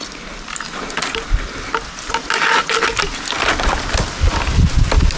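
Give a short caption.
Scattered clicks, knocks and short rustles as a palm climber handles rope, dry palm fronds and a coconut bunch at the top of a coconut palm. The sounds come irregularly, with no steady rhythm.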